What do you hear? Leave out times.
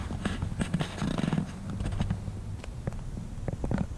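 Footsteps pushing through tall grass and weeds, heard through a body-worn camera: irregular thuds and rustling over a steady low rumble of camera handling.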